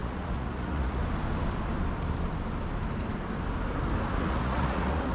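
Steady road-traffic noise from vehicles crossing the bridge roadway, with a low rumble throughout. The traffic noise swells a little about four and a half seconds in, as a vehicle passes.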